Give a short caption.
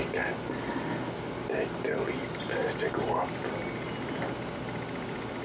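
A man whispering in short, broken phrases, with scattered clicks and rustles.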